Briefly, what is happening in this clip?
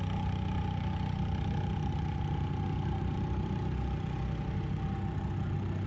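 An engine running steadily.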